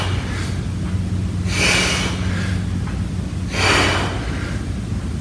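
A man breathing hard from exertion, with a loud exhale about every two seconds. A steady low hum runs underneath.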